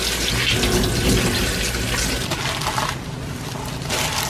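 Tap water running steadily onto spring cabbage leaves being rinsed by hand in a sink, stopping about three seconds in. After it, softer rustling of leaves being tossed with seasoning by a plastic-gloved hand.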